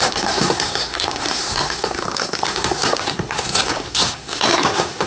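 Five Guys brown paper takeaway bag crinkling and rustling in a dense run of irregular crackles as it is opened and food is pulled out of it.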